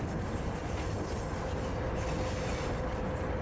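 Virginia & Truckee Railroad passenger train rolling along the track, heard from an open car: a steady rumble of wheels on rail with a steady whining tone over it.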